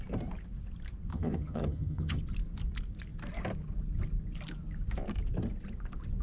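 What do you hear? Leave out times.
Small waves lapping and slapping irregularly against the hull of a fishing boat, over a low wind rumble on the microphone.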